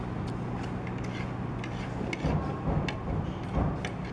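Chopsticks and a ceramic soup spoon clicking and tapping now and then against a ceramic plate, over a steady low hum of background noise.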